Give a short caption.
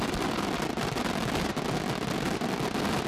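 Aerial fireworks display.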